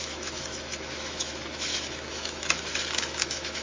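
Foil snack bag crinkling and thin, flat potato chips rustling under the fingers as they are handled: soft, scattered crackles and clicks over a steady low hum.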